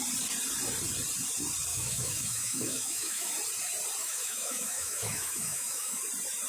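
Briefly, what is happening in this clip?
Fountain water splashing steadily, growing gradually fainter.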